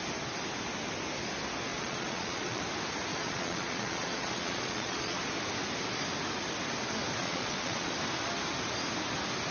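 Waterfall cascading over rocks: a steady rushing noise of falling water.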